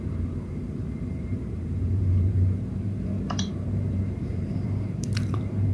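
Smartphone being handled and unlocked: a few short clicks, one about three and a half seconds in and a couple more about five seconds in, over a steady low hum.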